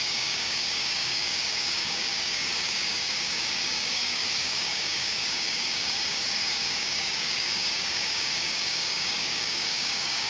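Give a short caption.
Vertical band saw cutting lengthwise through a mahogany log, a steady high-pitched whine and hiss of the blade in the wood with the machine's hum beneath.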